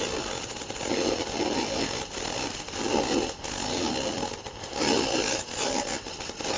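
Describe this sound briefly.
Arc of a Tenya Smartmig 265 MIG welder crackling steadily as it lays a bead on aluminium.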